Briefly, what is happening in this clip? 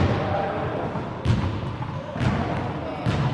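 Juggling balls being caught and thrown, and dropping to bounce on a sports-hall floor: a run of irregular knocks that echo in the large hall, with voices talking in the background.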